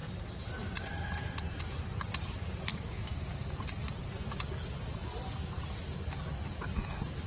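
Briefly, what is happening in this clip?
Steady high drone of forest insects at two even pitches, over a low rumble, with scattered soft clicks and taps.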